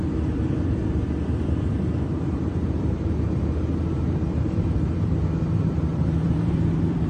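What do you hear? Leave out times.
Steady low engine drone and road rumble heard from inside a moving car driving alongside a column of heavy tank-transporter trucks.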